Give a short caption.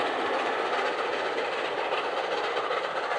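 Steam-hauled express train, LNER A4 locomotive 4464 'Bittern' and its coaches, running away from the listener. The rumble and clatter of the wheels on the rails fade steadily into the distance.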